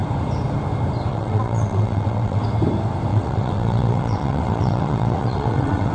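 Steady low rumble of a car's engine and running gear heard from inside the cabin, with a few faint high chirps above it.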